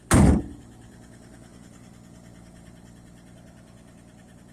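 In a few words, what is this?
car door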